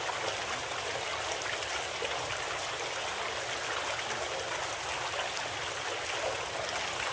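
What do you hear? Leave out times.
Steady sound of a flowing stream, water running and trickling without a break, used as the masking bed of a subliminal audio program.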